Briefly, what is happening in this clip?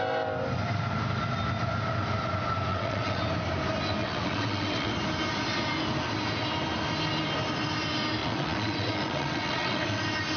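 BNSF double-stack intermodal train rolling past.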